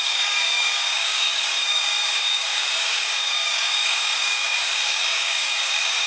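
Electric power tool on a bench-mounted rig running steadily with a constant high whine while tire rubber is worked through it.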